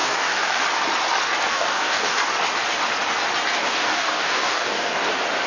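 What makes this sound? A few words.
running water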